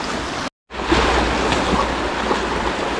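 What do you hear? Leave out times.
River water flowing over rocks, a steady rushing noise.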